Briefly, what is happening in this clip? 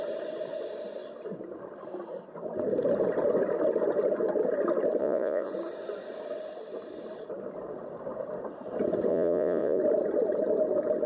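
Scuba diver breathing through a regulator underwater.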